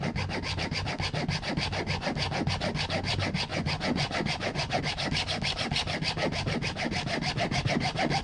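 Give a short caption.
Junior hacksaw sawing through the sealed pod of a fitness band.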